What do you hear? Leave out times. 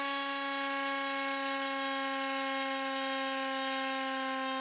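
A 2350 Kv brushless electric motor spinning a 5x3 propeller on a Depron flying-wing model, running at a steady high speed: a constant, siren-like whine with many overtones.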